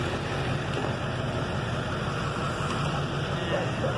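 A vehicle engine idling steadily with a low hum, under faint background voices.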